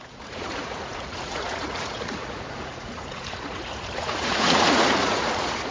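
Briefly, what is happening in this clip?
Surf breaking on a beach: waves swelling and washing back in slow surges.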